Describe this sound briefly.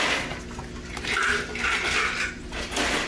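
Pokémon trading cards being handled and flipped through.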